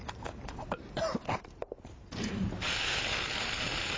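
Sharp crackling and clicks of loud snack eating and crinkling packaging for about two seconds. Then, near three seconds in, a loud, steady hiss starts suddenly and keeps going.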